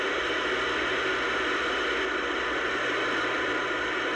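CB radio receiver hissing with steady static between transmissions, a band-limited rushing noise from the radio's speaker.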